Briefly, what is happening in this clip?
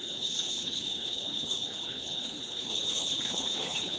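Sparks struck at the burner of an Optimus remote-canister gas stove, a few sharp scrapes.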